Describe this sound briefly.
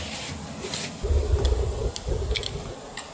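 Small clicks and scrapes of a screwdriver prying at the plastic nozzle lock on a spray-paint can, which is stuck and will not spray.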